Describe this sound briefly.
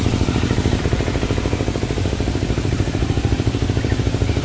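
A steady low rumble from a running engine, pulsing evenly without change.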